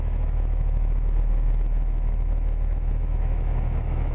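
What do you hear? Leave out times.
Carrier central air-conditioner condensing unit running: a steady low hum from its Copeland scroll compressor under the rush of the condenser fan.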